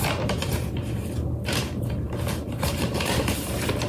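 Paper rustling in irregular short crackles as a sheet of notes is handled.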